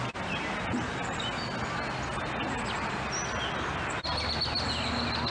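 Small songbirds chirping faintly over a steady outdoor background hiss, with a thin high held call from about two-thirds of the way in.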